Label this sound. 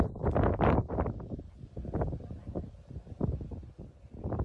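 wind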